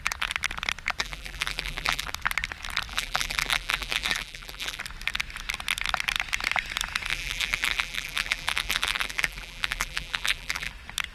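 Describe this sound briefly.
Heavy rain with raindrops hitting close to the microphone, heard as dense, irregular sharp ticks and cracks over a faint hiss.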